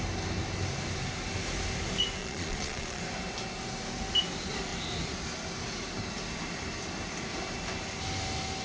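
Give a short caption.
Steady low hum of running machinery with a faint steady tone in it, no rhythm or change.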